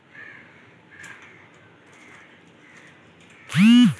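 A crow cawing loudly once near the end: a single hoarse call that rises and then falls in pitch, over a faint quiet background.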